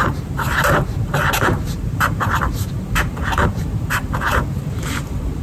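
Marker pen drawing on paper: faint scratching in a quick, irregular series of short strokes as the tip moves over the sheet.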